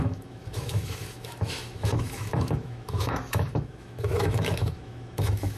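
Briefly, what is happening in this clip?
A serrated knife jabbed again and again into a raw whole chicken sitting in a glass baking dish.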